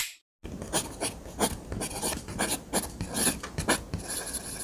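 A sharp click, then irregular scratching and rubbing strokes, like writing on paper.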